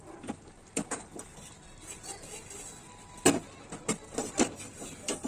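A spoon or ladle knocking and scraping against an aluminium pot as cooked biryani rice is turned and mixed: an irregular scatter of sharp clinks, the loudest about three and a half seconds in.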